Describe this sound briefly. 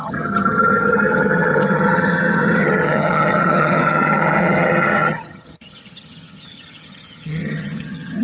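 Dromedary camel calling.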